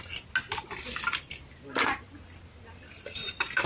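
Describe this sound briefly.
Dry firewood sticks knocking and clattering together in irregular short clicks as they are picked from a pile and laid on a sack, with brief rustling of the sack and dry grass.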